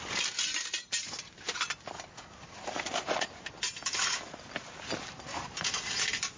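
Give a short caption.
Thin metal plates and wire legs of a mini folding fire stand clinking and scraping as it is taken from a cloth pouch and put together by hand, with irregular sharp clinks throughout.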